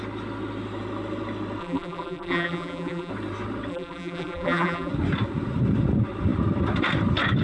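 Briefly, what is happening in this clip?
JCB 3DX backhoe loader's diesel engine running steadily while its bucket works into a rocky slope.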